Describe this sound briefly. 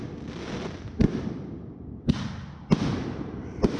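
Aerial fireworks going off in a rapid series of sharp bangs from launches and bursts.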